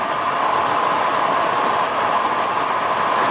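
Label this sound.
vehicle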